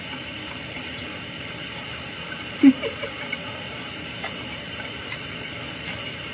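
Steady hiss of a tap left running for a cat to drink from. About two and a half seconds in there is one short pitched squeak, and a few faint ticks follow.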